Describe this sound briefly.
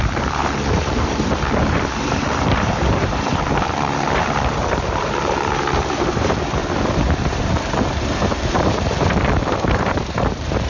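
Agusta A109 twin-turbine helicopter lifting off and climbing away: loud, steady rotor and turbine noise, with the rotor downwash gusting against the microphone.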